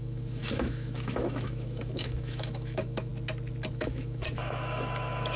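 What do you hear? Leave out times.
Scattered clicks and knocks from handling a CB radio and fitting its coax plug, over a steady low electrical hum.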